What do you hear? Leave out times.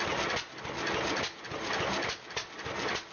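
Dennis motor mower's single-cylinder side-valve air-cooled petrol engine running with a slow, even firing beat.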